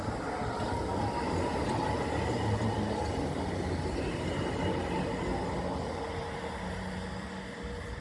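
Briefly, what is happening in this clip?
Electric trams passing on a curved track, two in turn. The first runs past close and loud with rail rumble and a steady whine.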